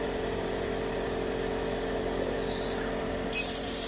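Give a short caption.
50 W CO2 laser cutter humming steadily with a few held tones.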